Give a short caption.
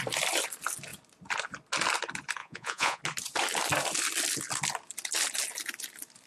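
Plastic packaging crinkling and rustling as a plastic mailer parcel is opened and a clear-plastic-wrapped item is pulled out and handled.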